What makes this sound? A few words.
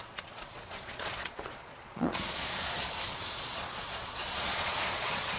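water sprayer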